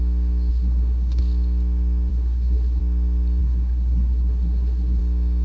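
Steady electrical mains hum with several low tones in the recording, and one faint click about one and a half seconds in.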